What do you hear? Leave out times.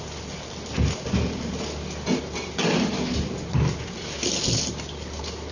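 Kitchenware being handled.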